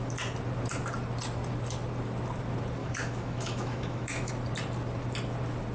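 Close-miked chewing of crunchy hard-shell tacos: irregular crisp crunches and wet mouth clicks, over a steady low hum.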